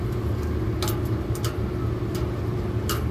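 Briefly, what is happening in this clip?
Steady low mechanical rumble from running rooftop refrigeration equipment, with a faint steady tone in it. Several short metallic clicks of an adjustable wrench on the fan motor's wiring connector.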